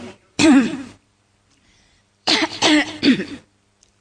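A woman clearing her throat twice: once briefly about half a second in, and again for about a second near the middle. Her throat is bothering her.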